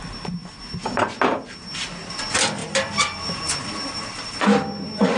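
Shallow metal pie pan clinking and knocking as an Ossetian pie is handled in it, with soft pats of hands on the dough early on and a louder metal knock near the end.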